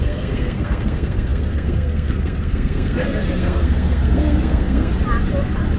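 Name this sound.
motorbike traffic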